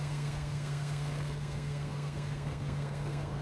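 Outboard motor of a pontoon-style party boat running steadily under way: a loud, even drone on one steady pitch, with water and wind noise over it.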